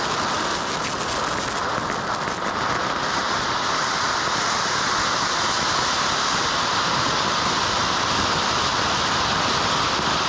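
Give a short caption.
Flower pot (anar) fountain firework spraying sparks.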